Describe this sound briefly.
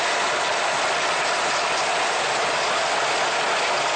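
Tractor-driven rotary ridger and plastic-mulch layer working through soil, giving a steady, loud mechanical noise from the rotary's gears and tines.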